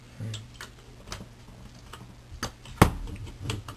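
Clicks and light metallic clatter of a car stereo's sheet-metal casing and plastic parts being handled and pried apart by hand, with one sharp knock about three seconds in.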